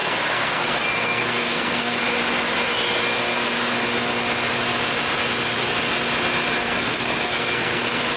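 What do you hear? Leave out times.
Dry ice production machine running steadily as it turns out dry ice: an even whirring hiss.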